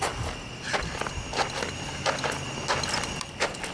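Footsteps of a person skipping in across pavement: a series of light, irregularly spaced steps over a faint steady hum.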